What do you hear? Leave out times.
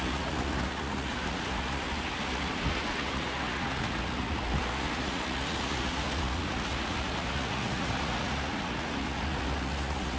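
Wind buffeting the microphone in a low, uneven rumble, over a steady hiss of city traffic on wet streets.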